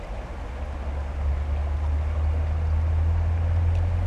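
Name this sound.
river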